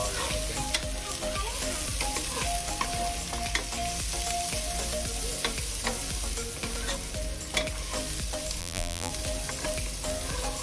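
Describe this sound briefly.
Carrot strips and onions sizzling as they fry in a pot, stirred with a wooden spoon that scrapes and clacks against the pot in many short knocks over the steady sizzle.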